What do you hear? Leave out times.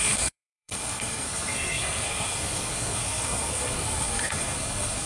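Cats meowing: a few separate calls.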